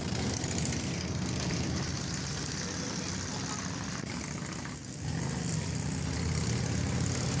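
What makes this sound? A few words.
motorcycle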